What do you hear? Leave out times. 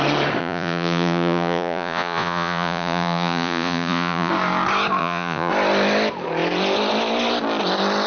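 Group A Lancia Delta rally car's turbocharged four-cylinder engine driven hard on a stage, its note climbing and dropping again and again as the driver accelerates, shifts gear and lifts for corners.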